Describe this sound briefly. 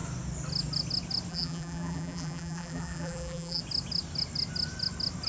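Outdoor insect and bird ambience: a steady high insect whine.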